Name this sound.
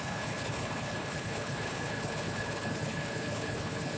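hooklift truck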